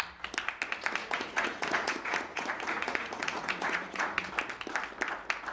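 Small audience applauding: many hands clapping in a dense, irregular patter that starts suddenly and keeps going.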